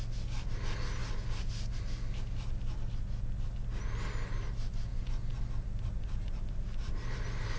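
Ballpoint pen scratching faintly across drawing paper in quick strokes, with longer scribbling strokes about half a second in, around three and a half seconds in and near the end. A low steady hum runs underneath.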